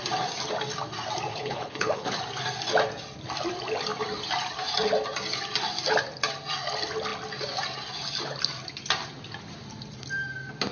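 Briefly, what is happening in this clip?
Thin masala-and-water mixture being stirred in a pressure cooker, sloshing and splashing with small knocks against the pot.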